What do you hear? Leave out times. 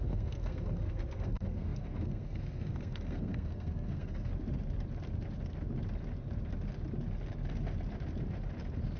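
Pouring rain falling on a car's roof and windshield, heard from inside the moving car: dense scattered raindrop taps over the car's steady low rumble.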